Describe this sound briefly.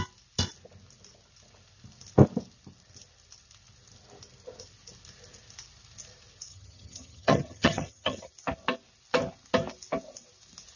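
Chopped garlic sizzling in fat in a nonstick pot, with a faint steady hiss, while a wooden spoon stirs it, knocking and scraping against the pot.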